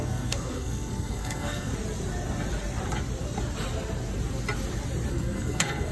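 Shrimp, squid and sliced meat sizzling in oil on a round stainless tabletop grill, with a few sharp clicks. The loudest click comes about six seconds in.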